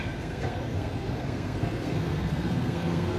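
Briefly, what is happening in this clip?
Steady low rumbling background noise at a busy street food stall, with a few faint clinks and no single sound standing out.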